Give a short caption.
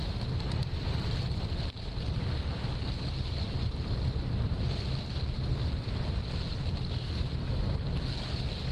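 Wind buffeting the microphone, a steady low rumble over waterside ambience.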